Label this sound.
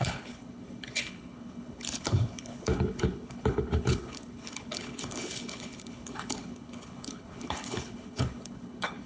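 plastic wrap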